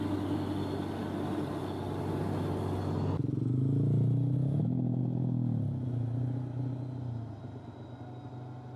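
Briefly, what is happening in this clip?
Heavy diesel truck engines.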